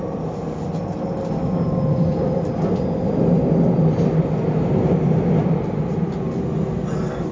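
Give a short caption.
Tokyu 3000 series electric train heard from inside the car: steady running rumble of wheels and motors.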